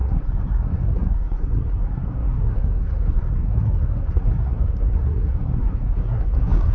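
Steady low rumble of a car's engine and tyres on the road, heard from inside the moving car.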